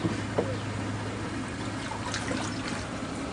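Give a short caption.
Water trickling steadily in a plastic holding tub.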